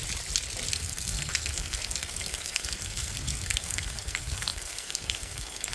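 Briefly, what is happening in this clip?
Heavy rain falling, with many drops ticking and rainwater pouring off the edge of a flat mud-and-timber roof.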